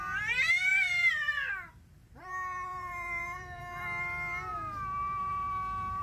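A Siamese cat and an orange-and-white cat yowling at each other in a territorial standoff. One long wavering yowl rises and falls in pitch, breaks off about one and a half seconds in, and is followed by a long, steadier yowl that runs on.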